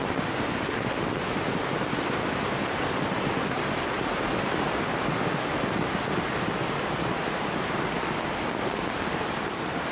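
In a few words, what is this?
rain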